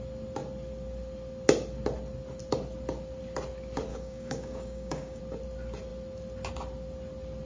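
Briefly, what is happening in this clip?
Metal spoon clinking and tapping against a dark tube-shaped mould as cuscuz paulista is pressed and smoothed into it: irregular sharp clicks, sometimes several in quick succession, over a faint steady hum.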